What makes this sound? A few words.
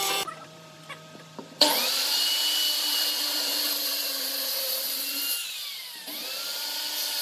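circular saw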